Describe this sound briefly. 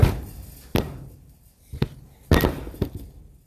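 Hard objects being handled on a workbench.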